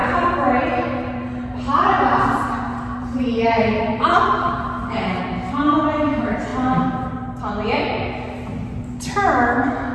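A woman's voice sounding out the rhythm of the steps in long, sliding syllables rather than words, a new phrase about every two seconds, over a faint steady hum.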